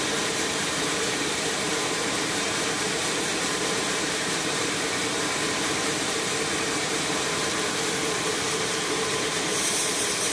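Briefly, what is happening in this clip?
Horizontal band sawmill running, its band blade sawing lengthwise through a large cempedak log.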